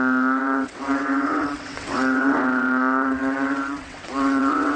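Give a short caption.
A chorus of kodok kintel, narrow-mouthed bullfrogs of the genus Kaloula, calling loudly in a rain-filled puddle.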